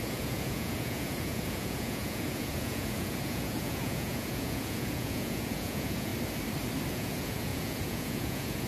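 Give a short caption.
Steady rushing noise of a waterfall.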